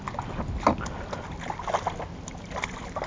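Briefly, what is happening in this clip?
A hooked fish thrashing and splashing at the surface beside a small boat while a landing net is dipped into the water under it.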